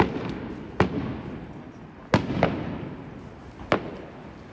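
Aerial firework shells bursting: about five sharp bangs at irregular spacing, two of them close together in the middle, each trailing off in a rolling echo.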